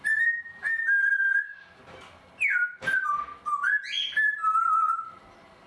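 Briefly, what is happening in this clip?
Timneh African grey parrot whistling several short phrases with brief pauses between them. Each phrase opens with a quick falling swoop and settles into held notes that step up and down in pitch.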